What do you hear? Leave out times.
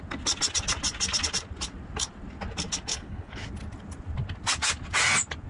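Quarter-inch screws being driven into cross dowels to fasten a plywood tensioner block to the machine's base.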